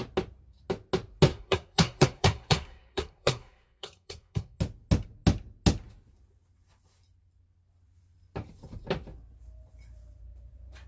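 Claw hammer driving a nail into HardiePlank fiber-cement lap siding: a quick run of about twenty sharp blows, roughly three a second, then a pause and two or three more blows about three-quarters of the way through.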